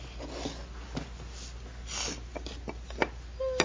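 Wooden toy train track pieces and wooden support blocks knocking together as they are handled and fitted: a handful of light, separate clicks and knocks, with a short rustle about two seconds in.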